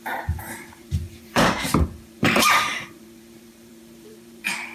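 Two loud, sharp vocal bursts from someone close by, about a second apart, between short bits of toddler babble, over a faint steady hum.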